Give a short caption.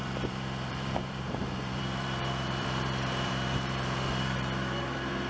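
John Deere 1050 compact tractor's three-cylinder diesel engine running steadily, heard from close by on the tractor while it pulls a plow through the soil.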